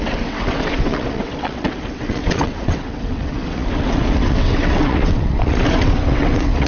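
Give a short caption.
Mountain bike rolling fast down a dry dirt and gravel trail: steady tyre roar with a constant clatter and rattle of chain and bike over bumps and stones.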